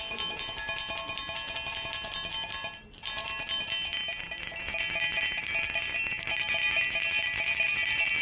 bonifazius, bürknerstr. - Qi-Gong-Kugeln
17.12.2008 20:15, kleine chinesische qi gong klangkugeln / little chinsese qi gong balls